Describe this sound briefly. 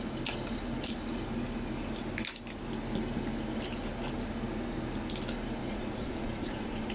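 Trading-card packs and cards being handled: scattered light taps, clicks and wrapper rustles, a dozen or so short sounds spread irregularly, over a faint steady hum.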